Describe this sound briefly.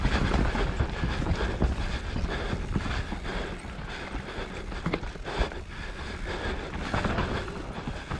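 Mountain bike descending a rough enduro trail: wind buffeting the helmet or chest camera's microphone, over tyre noise and the chain and frame rattling and clicking over bumps.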